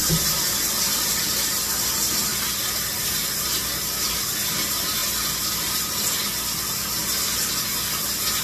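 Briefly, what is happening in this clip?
Kitchen tap running steadily into a sink as raw chicken legs are rinsed under it, with a few short knocks.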